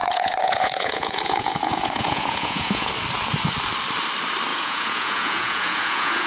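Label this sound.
hiss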